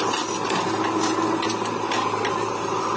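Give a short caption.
JCB 3DX backhoe loader's diesel engine running steadily under hydraulic load while it loads mud. A handful of sharp knocks and clatters come from the bucket working.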